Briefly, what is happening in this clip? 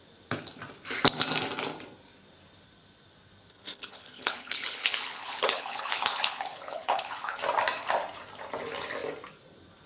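Ice cubes clattering into an empty glass bowl, a quick cluster of hard clinks.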